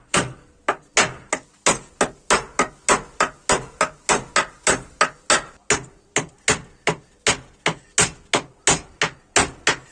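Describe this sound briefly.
Hammer driving nails into sweet chestnut boards.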